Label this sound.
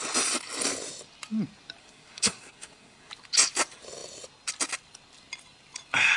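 slurping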